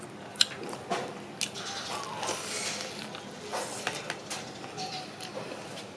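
A person biting into and chewing a crispy battered fried chicken drumstick, with scattered sharp crackles from the crisp coating.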